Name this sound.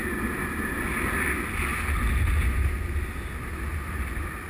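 wind noise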